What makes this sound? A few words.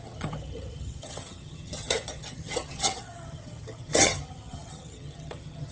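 clinking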